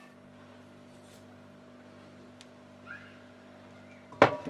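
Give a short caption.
A metal spatula scraping fried pancetta cubes out of a dark metal frying pan.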